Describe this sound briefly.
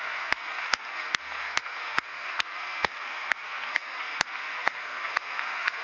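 Large audience applauding steadily.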